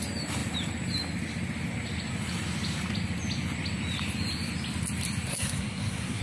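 Scattered short bird chirps over a steady low background rumble, with one sharp click a little past halfway.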